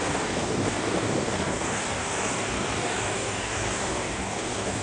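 Steady wind on the microphone mixed with the rush of sea water, heard from a boat's open deck.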